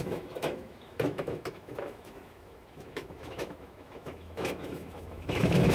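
Clatter and scraping from inside a dishwasher tub being taken apart. A few light knocks come about a second in, then a louder rattle of about a second around five and a half seconds in, as the wire dish rack is dragged out along its rails.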